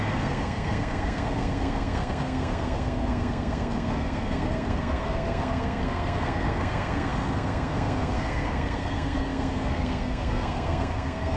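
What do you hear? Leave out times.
Wind rushing over a motorcycle rider's helmet microphone with the engine running underneath, its pitch drifting slowly up and down at moderate, traffic-limited speed.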